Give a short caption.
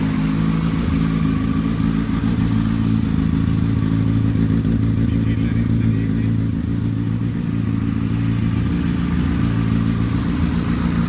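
Yamaha FZ6 S2's inline-four engine running through a LeoVince LV One Evo 2 slip-on exhaust with the catalytic converter removed, idling steadily just after a cold start.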